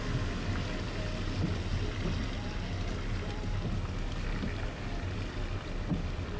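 Heavy rain falling steadily, an even rushing noise with a low rumble underneath.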